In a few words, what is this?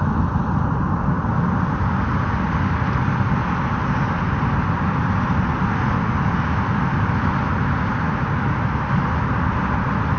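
train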